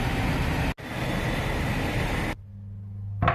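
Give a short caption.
Squares of chisulin dough deep-frying in hot oil in a steel pot.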